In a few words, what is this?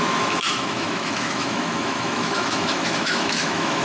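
tap water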